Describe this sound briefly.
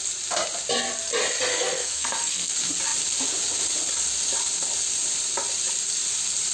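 Chopped onions, garlic and green chillies sizzling in hot oil in a kadai while a wooden spatula stirs them.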